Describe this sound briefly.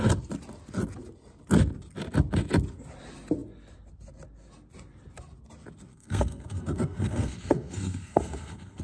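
Bricks being pushed and wedged by hand into a gap in a brick wall: irregular scraping of brick against brick and mortar.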